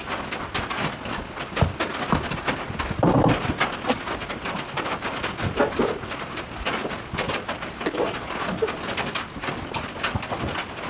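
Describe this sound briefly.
A horse's hooves knocking and shuffling on a concrete barn floor, with scattered knocks.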